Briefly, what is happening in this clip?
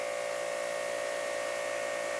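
Ryobi 2700 psi electric pressure washer running with the trigger held open, motor and pump under full spraying load. A steady, rather loud, high-pitched whine over a hiss of spray.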